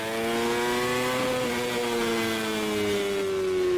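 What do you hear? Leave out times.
Sport motorcycle engine at speed on a race track, its revs climbing and falling through the corners.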